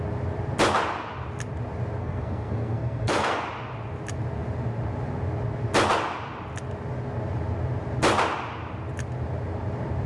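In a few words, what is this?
revolver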